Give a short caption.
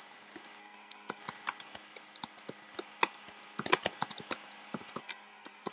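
Typing on a computer keyboard: irregular runs of keystrokes, including space-bar and backspace presses.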